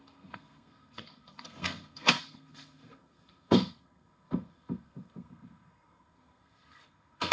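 Irregular knocks and thuds, the loudest about three and a half seconds in and just before the end, over a faint low hum.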